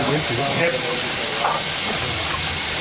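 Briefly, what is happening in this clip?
Steady hiss of steam from a Baldwin 2-8-2 steam locomotive standing in steam, with a thin high tone held steadily through it.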